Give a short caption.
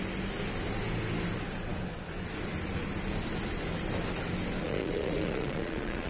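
Caio Apache Vip 4 city bus under way, heard from the driver's seat: the diesel engine runs under steady road and cabin noise, its note shifting up and down as the bus moves through the gears.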